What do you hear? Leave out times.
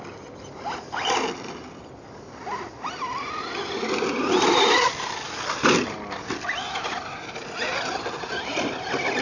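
Traxxas 4x4 radio-controlled trucks running on dirt, their motors giving a high-pitched whine that rises and falls with the throttle in repeated bursts.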